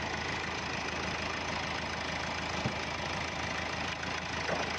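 Hyundai Accent's four-cylinder common-rail diesel engine idling steadily with the bonnet open, the fuel knock it had been showing now gone after the EGR cleaning.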